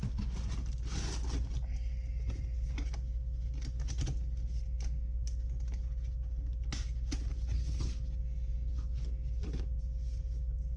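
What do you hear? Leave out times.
Cardboard microphone boxes being handled: scattered light clicks, taps and rustles as a box lid is lifted, a box slid and set down and another picked up, over a steady low hum and a faint steady tone.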